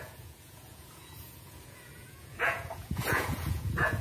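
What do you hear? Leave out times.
A dog barking.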